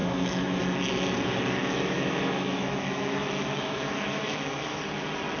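Several compact stock cars racing on a dirt oval, their engines running together in a steady drone that fades gradually as the pack moves away.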